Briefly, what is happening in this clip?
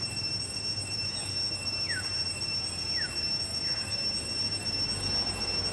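Steady, unbroken high-pitched insect drone, typical of tropical forest cicadas, over a low hum, with a few short falling chirps.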